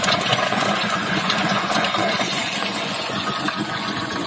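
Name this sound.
faucet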